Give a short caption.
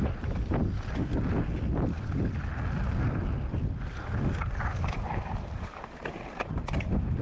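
Wind buffeting the microphone of a mountain bike descending fast, with the tyres rolling over rocky ground and the bike clattering over bumps.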